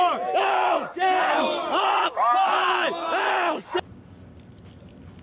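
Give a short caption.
A group of military trainees shouting together in loud, overlapping yells, in quick repeated bursts.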